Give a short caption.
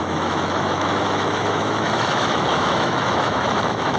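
Motorcycle riding at speed: steady rushing wind on the microphone over the engine running.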